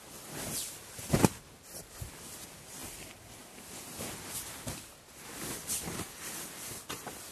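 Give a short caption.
Handling noises.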